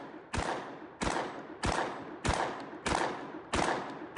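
Tokarev TAR 12P semi-automatic 12-gauge shotgun fired in steady rapid succession, about seven shots roughly two-thirds of a second apart. Each blast is followed by a long echo that dies away before the next shot.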